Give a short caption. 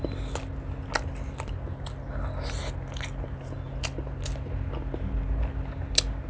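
Close-miked eating of chicken liver and gizzard curry with rice and raw green vegetable stems.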